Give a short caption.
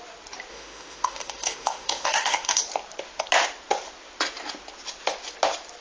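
Thick yeasted batter being stirred in a glass blender jug.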